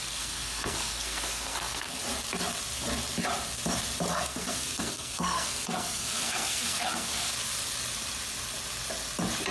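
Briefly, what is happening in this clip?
Food sizzling and frying in a nonstick wok while a spatula stirs it.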